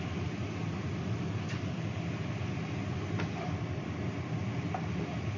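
Rice vermicelli being stir-fried in a nonstick wok with a wooden spatula, with a few light taps of the spatula against the pan over a steady low rumbling hum.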